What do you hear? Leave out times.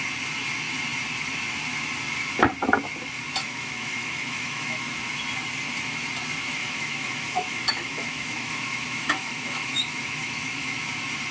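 Homemade band sawmill running with a steady hum and a high whine.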